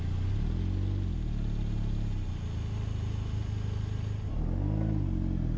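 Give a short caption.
Off-road 4WD truck's engine running under load.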